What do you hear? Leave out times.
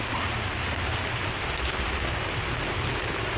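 Steady outdoor hiss with scattered small ticks and taps. There is no barking or growling from the playing dogs.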